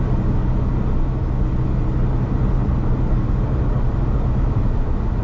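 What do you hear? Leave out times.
Steady road noise inside a car cabin driving at highway speed, with a low hum that shifts in pitch a few times.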